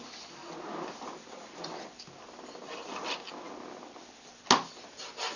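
Pencil scratching on paper as a young child tries to write, with a single sharp tap about four and a half seconds in.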